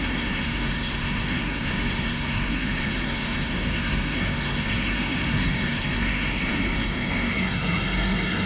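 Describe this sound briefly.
Bridgeport milling machine running steadily while milling the flat sides of a square on a part.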